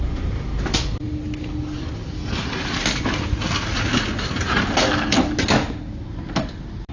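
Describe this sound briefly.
Knocks and clatters from handling a curtain-sided van's tarpaulin curtain and its metal fastenings, with the sheet rustling.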